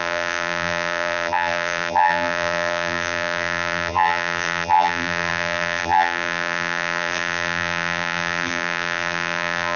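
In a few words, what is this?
dog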